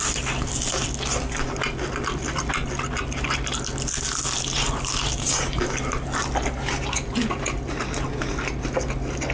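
Biting into and chewing crispy Kyochon Honey Combo fried chicken, with crackly crunches throughout. The loudest bites come at the start and again about four and a half seconds in.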